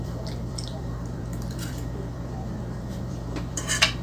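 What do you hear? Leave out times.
Metal fork clinking and scraping against a nonstick frying pan while pasta is eaten from it.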